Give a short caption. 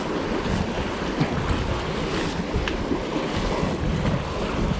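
Sea waves washing against the boulders of a rock breakwater, with wind rumbling on the microphone.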